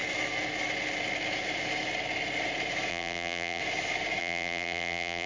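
Horizontal metal-cutting bandsaw running steadily as its blade cuts through aluminium plate clamped in the vise, with a constant high whine.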